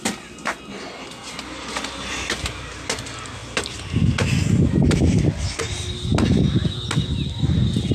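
Footsteps on a concrete rooftop, sharp taps roughly every half-second to second. From about halfway, gusts of wind rumble on the phone's microphone.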